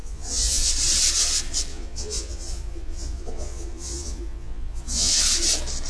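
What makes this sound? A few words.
hand rubbing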